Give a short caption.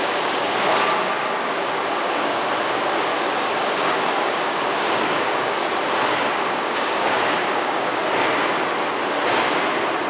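Ring rolling mill running as it rolls a glowing steel ring, a steady loud mechanical rumble and hiss with a few brief louder knocks.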